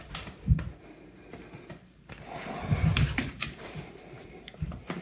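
A dog moving about on a hardwood floor under a person's hand: light clicks and taps, a dull thump about half a second in, and soft rustling of fur around two and a half seconds in.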